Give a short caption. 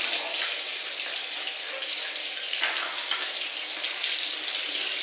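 Water running from a wall tap, splashing onto a cardboard model car and the tiled floor below.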